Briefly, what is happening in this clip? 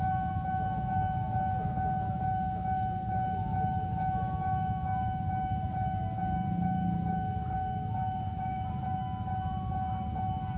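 Railway level-crossing warning alarm sounding one steady high tone without a break, over a low rumble of traffic.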